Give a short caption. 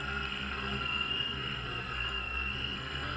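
Radio-controlled helicopter flying low: a steady high motor whine that wavers slightly in pitch, over the low thrum of the rotor blades.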